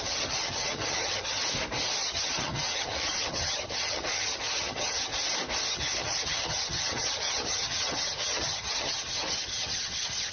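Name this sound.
sanding block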